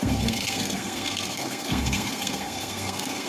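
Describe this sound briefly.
Vapour blasting cabinet at work: a steady hiss of compressed air and water-abrasive slurry spraying onto aluminium engine parts.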